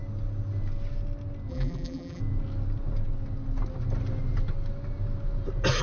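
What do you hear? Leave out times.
Ponsse Scorpion King forest harvester's diesel engine running steadily, heard from inside the cab, with a steady hydraulic whine over the drone.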